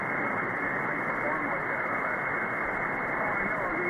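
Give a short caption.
Weak single-sideband voice of a ham operator on the 160-metre band, received on an SDRplay RSPduo and nearly buried in steady hiss and static.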